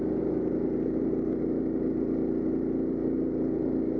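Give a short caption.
Coleman CT200U mini bike's small single-cylinder engine running steadily while the bike is ridden.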